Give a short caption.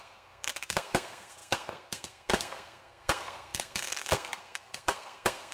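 Aerial fireworks bursting overhead: a rapid run of sharp bangs and pops in clusters.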